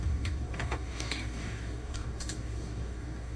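A few faint keystrokes on a computer keyboard, scattered through the first two and a half seconds, over a steady low hum.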